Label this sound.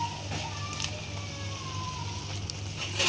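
stirring pan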